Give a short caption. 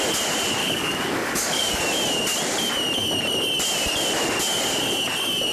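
Aerial fireworks going off loudly in quick succession: dense crackling and popping.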